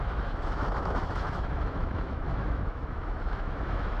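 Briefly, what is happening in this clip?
Airflow buffeting the camera microphone in paraglider flight: a steady rush of wind noise.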